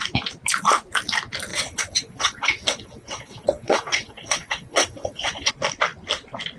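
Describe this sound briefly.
Close-miked chewing and biting of spicy Thai squid salad: many rapid, crunchy, wet chews in irregular runs, with a few short pauses.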